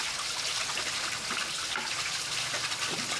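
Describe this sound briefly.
Spatula stirring fried rice in a hot wok.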